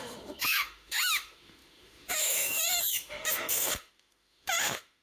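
Young infant cooing and squeaking. There are short high-pitched sounds that glide up and down about half a second in, then a longer, noisier vocal sound around the middle and a brief one near the end.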